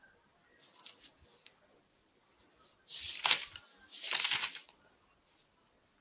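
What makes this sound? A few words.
rustling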